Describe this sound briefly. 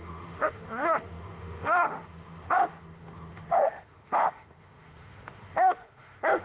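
Rottweiler barking repeatedly at a protection-training helper.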